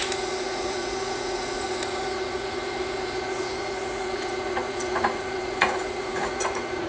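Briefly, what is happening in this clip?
TIG welding arc on a steel turbo crossover pipe: a steady buzzing hum with a hiss, and scattered sharp ticks.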